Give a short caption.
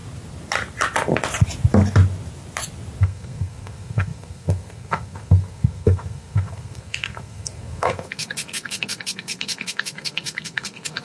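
Plastic ink pads knocking and clicking against a plastic craft mat as ink is dabbed on, a handful of separate sharp taps.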